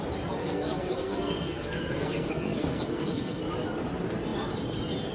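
Indoor ambience of a busy department store atrium: a steady murmur of shoppers with frequent short, high chirps scattered throughout.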